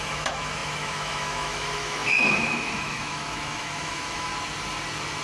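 Steady machinery hum with faint steady tones. There is a sharp click a little under half a second in, and about halfway a brief louder squeak with a falling pitch.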